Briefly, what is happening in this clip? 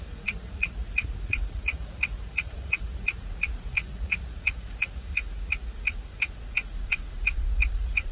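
Nissan Versa turn signal ticking: an even, steady tick-tock of sharp clicks.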